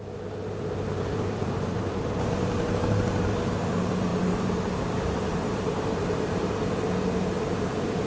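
Steady hiss with a faint low hum, with no piano notes played. It fades in at the very start.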